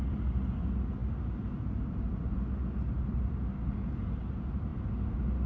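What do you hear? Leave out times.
Running noise of a JR East E6 series Shinkansen train (set Z2, Hitachi IGBT traction inverters) on the move at a steady pace: a constant, heavy low rumble of wheels on rail and car body.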